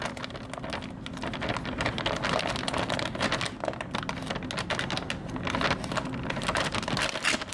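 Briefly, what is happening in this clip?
Scissors snipping along the sealed top of a thick plastic bag, with the plastic crinkling as it is held and cut: an irregular run of sharp clicks and rustles.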